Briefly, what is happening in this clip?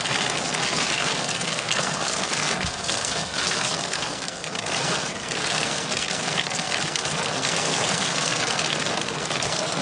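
Heavy thunderstorm rain drumming steadily on a car's roof and windows, heard from inside the car. A low steady hum runs underneath.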